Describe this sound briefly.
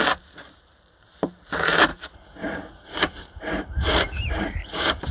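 Kitchen knife cutting through a bunch of fresh wild garlic leaves on a cutting board.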